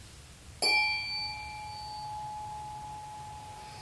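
Tuning forks struck once with a small mallet about a second in, then ringing on in a steady, pure tone; the higher overtones fade within about a second and a half while the main tone keeps sounding.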